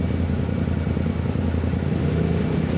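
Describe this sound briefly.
Side-by-side UTV engine idling steadily.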